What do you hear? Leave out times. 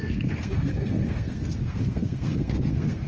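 Background voices of people talking outdoors over a continuous low rumble.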